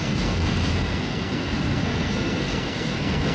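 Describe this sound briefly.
R160 subway train pulling out of a station and accelerating into the tunnel, heard from inside the car: the rumble of wheels on rail grows steadily louder, with a high whine from its AC traction motors.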